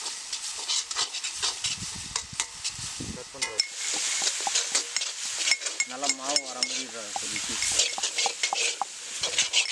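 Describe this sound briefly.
Chopped tomatoes sizzling in hot oil in a black iron kadai while a steel ladle scrapes and stirs them.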